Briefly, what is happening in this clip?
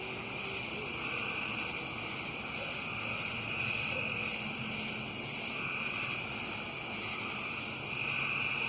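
A chorus of frogs and insects: a steady high insect trilling.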